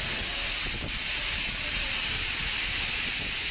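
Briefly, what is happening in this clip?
Steam locomotive 23 023 venting steam: a loud, steady hiss with no exhaust beats.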